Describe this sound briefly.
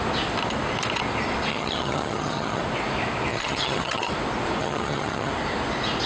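Nikkor 24-70mm f/2.8 lens's autofocus motor clicking in several short clusters as it refocuses, picked up by the Nikon D7000's built-in microphone over a steady hiss.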